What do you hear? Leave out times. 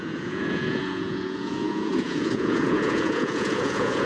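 Rally car engine at full throttle on a gravel stage, its pitch climbing and dropping sharply again and again as it shifts up through the gears, over a steady rush of tyres and gravel.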